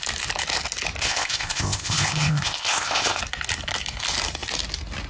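Foil booster-pack wrapper crinkling and tearing as hands pull it open, a quiet, crackly rustle that dies down about five seconds in.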